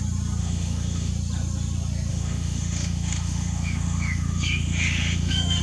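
Steady low hum throughout. From about three and a half seconds in come a run of short, high chirps falling in pitch, then a longer high call held near the end.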